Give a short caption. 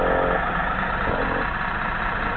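Radio-controlled scale truck's sound module playing a diesel engine idling.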